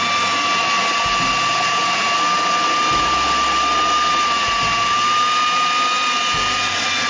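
Electric food processor motor running steadily at full speed with a high, even whine, grinding raw tilapia fillet into a paste.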